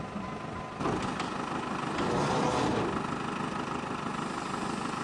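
Backhoe loader's engine running steadily while its front bucket holds up a car, with a single knock about half a second in.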